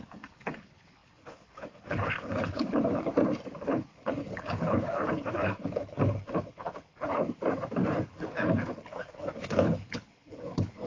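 A cairn terrier splashing and sloshing in a shallow plastic kiddie pool as he noses underwater for his bone, mixed with the dog's own noises; it gets louder and busier about one and a half seconds in.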